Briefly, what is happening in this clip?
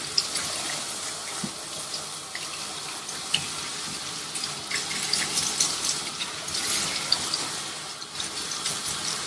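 Water spraying from a grooming tub's hand-held hose sprayer onto a wet dog's coat, splashing and dripping into the tub, as the colour shampoo is rinsed out.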